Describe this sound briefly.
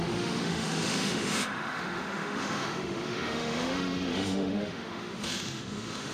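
Pit bike engines revving up and down as riders pass, the pitch climbing and dropping with throttle and gear changes.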